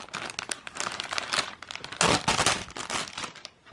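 Clear plastic packaging bag crinkling and rustling as hands pull it open and slide the banner's card backing out, loudest a little past halfway and stopping shortly before the end.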